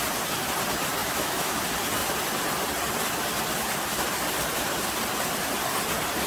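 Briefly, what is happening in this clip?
Small mountain-stream waterfall pouring and splashing over rocks: a steady rush of water.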